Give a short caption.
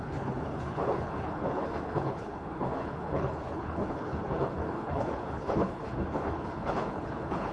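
Running sound inside a KiHa 110 series diesel railcar at speed: a steady rumble with frequent clacks of the wheels over the rail joints.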